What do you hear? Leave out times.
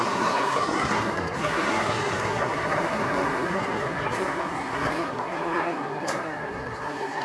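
Sur-Ron Light Bee X electric dirt bike's motor whining as it rides, the pitch rising and falling with speed, over the rumble of its tyres on grass, with a few sharp knocks along the way.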